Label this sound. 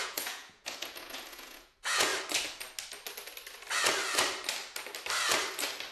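toy dart blaster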